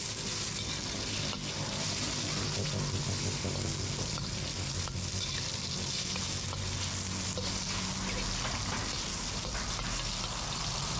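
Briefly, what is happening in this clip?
Slices of meat sizzling in hot oil in a large steel wok, stirred and scraped with a long steel wok spatula that clicks against the pan now and then, over a steady low rumble.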